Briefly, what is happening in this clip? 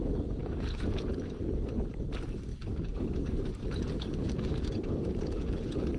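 Downhill mountain bike (Scott Gambler) rattling and clattering at speed over roots and rocks, a dense run of knocks from the tyres, suspension and frame, over a steady low rumble.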